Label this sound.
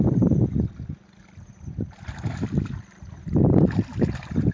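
wind noise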